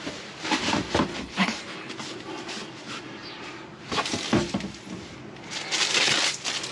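Paper towel rustling and scrubbing inside a plastic water-filter housing, with clicks and knocks as the housing and the old filter cartridge are handled and set down on a countertop. The sharpest knock comes about four and a half seconds in, and a longer rustle of wiping comes near the end.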